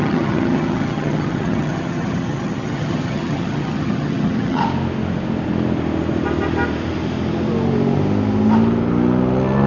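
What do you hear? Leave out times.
Heavy diesel trucks and cars running slowly around a tight hairpin bend, their engines droning.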